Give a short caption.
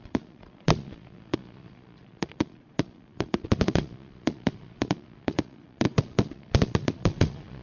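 Aerial fireworks display.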